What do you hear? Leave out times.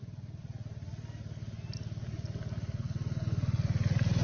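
A motor vehicle passing.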